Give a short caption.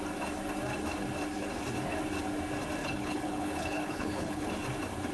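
Electrolux Aqualux EW 1006f front-loading washing machine's drum spinning fast during the main wash of a 40° cotton programme, the motor giving a steady hum with a constant tone.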